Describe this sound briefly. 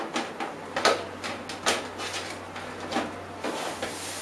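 Metal side panel of a Corsair 300R PC case being fitted and slid into place: a series of light clicks and knocks as it seats against the chassis.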